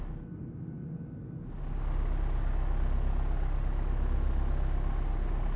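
Pipistrel Velis Electro's electric motor and three-blade propeller running on the ground: a steady hum of low tones with airy propeller noise. It drops away briefly about half a second in and comes back just before two seconds.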